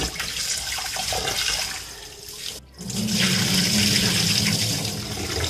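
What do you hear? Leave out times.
Tap water running and splashing into a glass bowl of basmati rice in a steel sink while hands rub and swish the grains to wash them.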